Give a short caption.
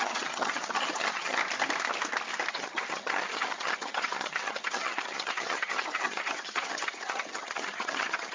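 Audience applauding.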